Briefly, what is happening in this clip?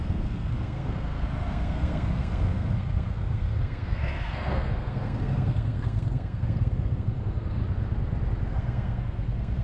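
Motorcycle engine running steadily while riding, most likely the rider's Bajaj Avenger 220, with wind rushing over the microphone.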